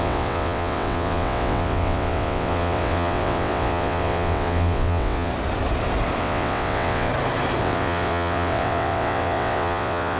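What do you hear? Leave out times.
Freight train tank cars rolling past close by: steady rumble and rattle of steel wheels on rail.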